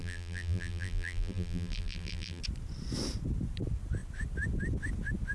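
An animal calling: a run of short, high, rising chirps at about four a second, then a second run starting a little past the middle. A few sharp clicks fall between the runs, over a steady low rumble.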